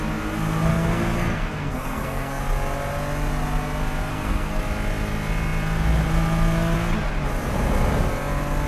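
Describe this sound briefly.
Onboard sound of a BMW E90 330 race car's straight-six engine under hard acceleration. It revs up through the gears, its pitch climbing and dropping at each shift, and rises and falls again under braking for corners. Wind and road noise fill the cabin behind it.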